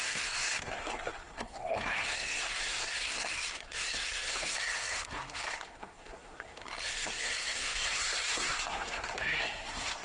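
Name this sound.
fishing reel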